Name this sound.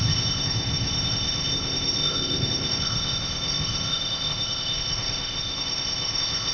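bell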